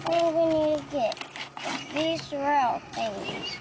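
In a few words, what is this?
cardboard box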